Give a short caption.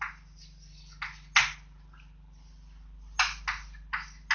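Chalk writing on a chalkboard.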